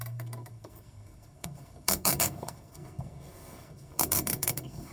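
Plastic zip ties being pulled tight around a wiring harness: two short bursts of rapid ratcheting clicks, about two and four seconds in.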